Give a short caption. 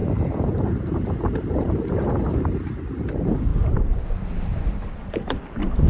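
Wind buffeting the microphone on a small aluminium boat in choppy water.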